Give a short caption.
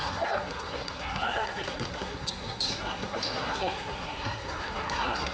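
A futsal ball thudding as it is kicked and bounces on a hard outdoor court.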